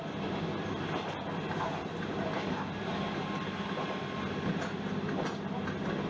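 Isumi Railway diesel railcar running steadily along the line, its engine droning under the noise of the wheels on the rails.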